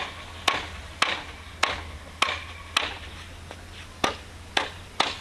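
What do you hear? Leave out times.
Bamboo being handled and knocked together.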